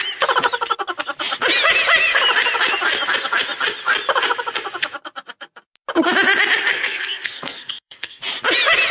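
A man laughing hard: long runs of rapid, high-pitched laughs that break off briefly a little over halfway through, then start again.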